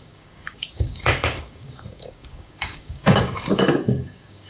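A spoon scooping soft mash, melted cheese and chicken in white sauce out of a ceramic bowl: wet squelching and scraping with a few clicks of the spoon against the bowl, busiest from a little past three seconds to about four.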